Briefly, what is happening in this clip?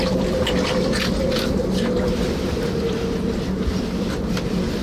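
Water sloshing and splashing in a hole cut through the ice around a diver in a dry suit, with small splashes scattered through, over a steady low hum.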